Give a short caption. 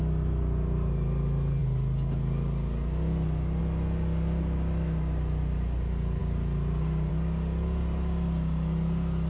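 Off-road vehicle's engine running steadily at low revs.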